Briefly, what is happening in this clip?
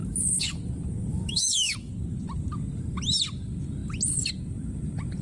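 Infant macaque calling.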